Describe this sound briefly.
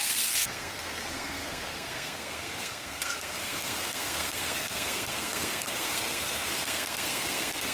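Sliced onion hitting a hot oiled cast-iron skillet and sizzling loudly.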